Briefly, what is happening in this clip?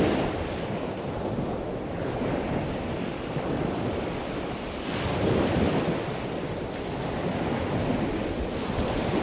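Sea surf washing onto a sandy beach, rising and falling in swells, with wind buffeting the microphone.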